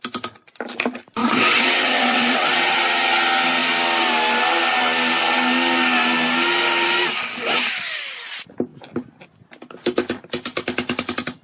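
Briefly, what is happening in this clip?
Corded electric drill with a hole saw boring into a wooden post.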